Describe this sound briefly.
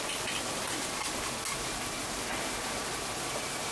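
Golden hamster crunching through a flat horn hissing cockroach's hard shell.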